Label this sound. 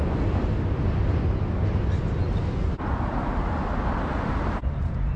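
city ambience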